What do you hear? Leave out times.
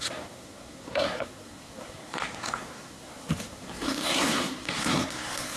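Large cardboard toy box being handled and turned around.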